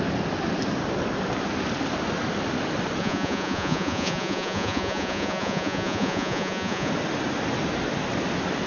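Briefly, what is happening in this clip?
Small creek's water running, a steady rush.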